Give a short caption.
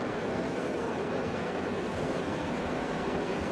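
Madrid Metro train pulling into an underground station: steady running noise of wheels on rail with a steady low hum.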